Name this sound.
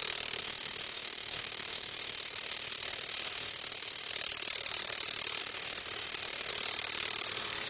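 impact wrench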